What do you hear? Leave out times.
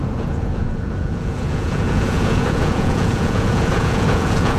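New Holland CR9090 combine harvester running as it cuts grain: a steady machine rumble with a rattling clatter, growing louder as it comes up close and passes by.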